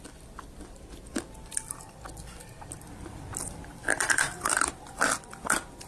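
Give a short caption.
Slate pencil being bitten and chewed.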